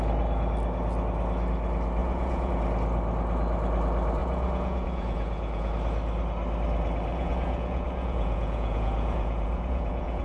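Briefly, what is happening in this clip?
Fishing boat's engine running steadily at idle, a constant deep drone with no change in pitch.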